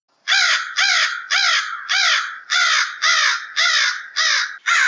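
Crow cawing: a steady series of about eight caws, roughly two a second, each falling in pitch, then a louder burst of calling near the end.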